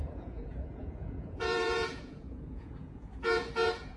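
Vehicle horn sounding: one blast of about half a second, then two short toots about a second and a half later. Under it runs the steady low rumble of a bus's engine and road noise.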